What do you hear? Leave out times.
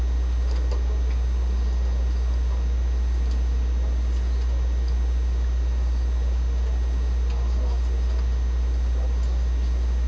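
Loud, steady low hum with an even hiss above it, unchanging throughout; faint talking is barely heard beneath it.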